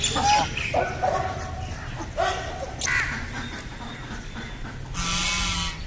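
Domestic geese and ducks calling: a quick run of short quacks and honks, then a few scattered calls and one longer call about five seconds in.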